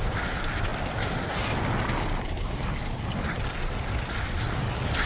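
Downhill mountain bike at speed on a dirt trail, heard from a helmet-mounted action camera: steady wind buffeting on the microphone over tyre noise on dirt, with scattered ticks and rattles from the bike.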